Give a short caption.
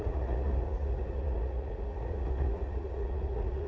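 Tobu 6050 series resistor-controlled electric train with TM-63 traction motors running along the line: a steady rumble of wheels and running gear with a motor hum, occasional clacks over rail joints and faint wheel squeal at times.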